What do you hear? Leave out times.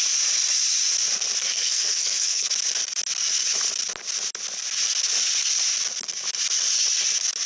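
LMS Princess Coronation class Pacific steam locomotive 46233 starting away slowly, its cylinder drain cocks blowing steam in a loud hiss that swells and fades with each beat of the wheels, with crackling chuffs.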